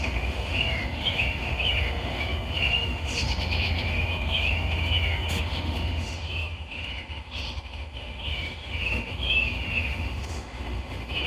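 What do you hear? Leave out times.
A home recording of a dawn chorus: many songbirds chirping and trilling at once in quick, overlapping calls, over a steady low rumble.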